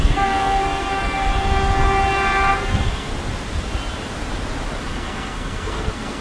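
Indian Railways WAP-4 electric locomotive sounding one long horn blast of about two and a half seconds as it approaches, over a low rumble.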